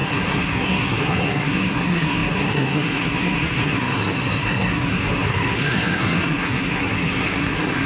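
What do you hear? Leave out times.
Aluminium-profile handling conveyor and extrusion-line machinery running.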